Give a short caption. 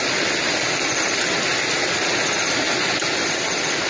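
Stream water running steadily over rocks, an even rushing hiss with no pauses.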